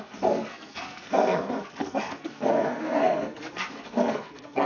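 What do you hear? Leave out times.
Yellow Labrador retriever growling and barking in excited play.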